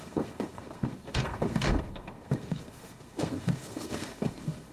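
A string of wooden knocks and thumps from someone moving about a small room and handling wooden furniture, with two heavier thumps about a second and a half and two seconds in.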